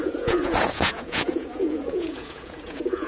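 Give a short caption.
A flock of domestic pigeons cooing, many overlapping calls that rise and fall without pause. A few brief sharp noises cut through.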